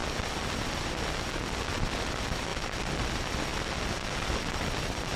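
Steady hiss from an old film soundtrack, with scattered crackles and pops.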